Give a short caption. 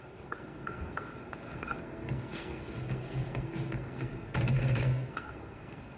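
Metal spoon stirring and tapping in a stainless steel pan as rice rava is sprinkled into boiling water, giving scattered light clicks.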